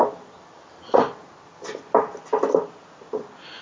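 Jealous Devil Max charcoal briquettes being set down by hand around a burning fire starter in a portable charcoal grill: a string of dull, irregularly spaced clacks and knocks as the lumps touch each other and the firebox, with a quick cluster of them a little past halfway.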